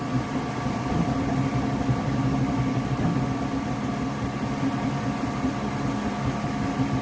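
Flashforge Adventurer 5M Pro 3D printer running mid-print: a steady hum of its fans and motors, with a few constant whining tones over a soft hiss.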